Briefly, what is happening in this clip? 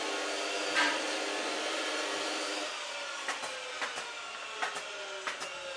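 Steady machine noise, broken by two brief dropouts.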